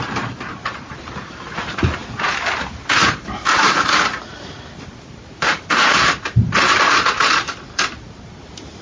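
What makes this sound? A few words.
handling noise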